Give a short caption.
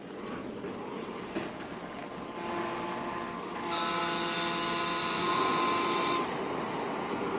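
Hydraulic rock-drill rig running as its drill mast is swung upright and set in position before drilling.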